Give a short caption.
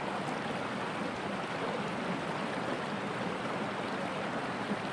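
Shallow mountain stream running over stones: a steady rush of water.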